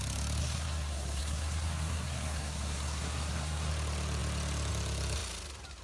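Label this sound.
machine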